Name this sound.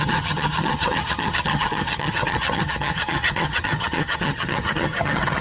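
saw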